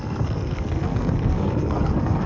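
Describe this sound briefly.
Wind buffeting the microphone of a camera mounted on a moving mountain bike, mixed with the knobby tyres and the bike rattling over a rough dirt path.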